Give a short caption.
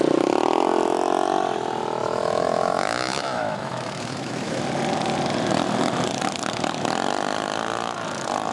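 Engines of racing ride-on lawn mowers running hard, the pitch rising and falling as the drivers accelerate and ease off through the turns.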